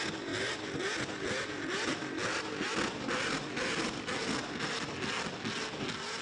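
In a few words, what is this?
truck engine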